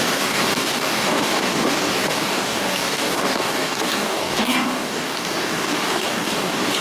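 Metal tongs clicking and scraping on a kettle grill's cooking grate as wood chips are laid on the hot charcoal for smoke, a scatter of light clicks with one louder clank near the middle, over a steady hiss.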